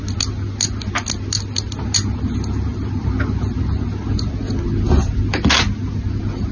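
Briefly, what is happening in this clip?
Fingers handling a small die-cast toy car and a clear plastic strip.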